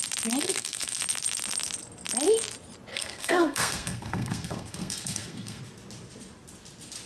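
A small cat toy jingling and rattling rapidly for about two seconds, then more lightly in scattered bursts, with three short rising voice sounds in between.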